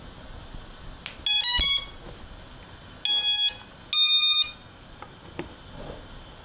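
An FPV cinewhoop quad's ESCs play their startup tones through the motors as the flight battery is plugged in: a click, three quick rising notes, then two longer beeps about a second apart. The beeps are the usual sign that the ESCs have powered up and see the flight controller's signal.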